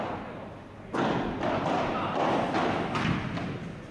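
Padel rally: the ball struck back and forth by padel rackets in a run of sharp knocks, about two a second, each with a short ring in the hall.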